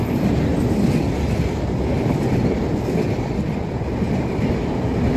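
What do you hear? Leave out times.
Kanyakumari–Howrah Superfast Express, a long-distance passenger train, running through a station at speed: a continuous loud rush of wheels on rail as the coaches pass.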